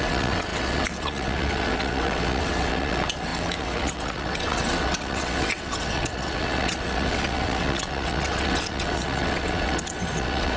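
Close-miked clicks and rustles over a steady hiss, with a drink being sucked up through a plastic straw later on.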